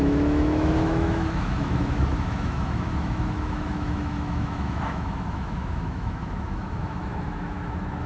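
2016 Audi S6's twin-turbo V8 heard from inside the cabin: the engine note rises as the car accelerates for about two seconds, then settles into a steady drone with road rumble. It is running at about 4,000 rpm in third gear in sport mode.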